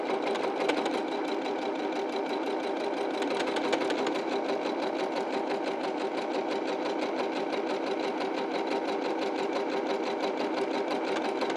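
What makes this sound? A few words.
sewing machine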